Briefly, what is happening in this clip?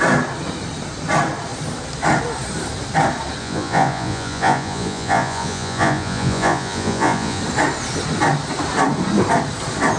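SECR H class 0-4-4 tank engine No. 263 pulling away under steam.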